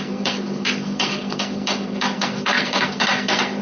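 Crisco shortening, sugar and water being mixed by hand in a bowl: irregular wet clicks and squishes, several a second, over a faint steady hum.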